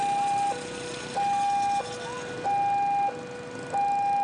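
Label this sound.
crossing alarm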